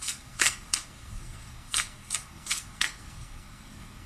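Tarot deck being shuffled by hand: a run of faint, short card flicks, a few in the first second and a few more about two to three seconds in.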